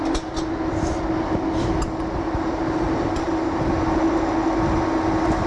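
Loud steady electrical hiss and buzz with a constant low hum on a clip-on microphone, distortion caused by a heart pacemaker. It gets a little louder about halfway through.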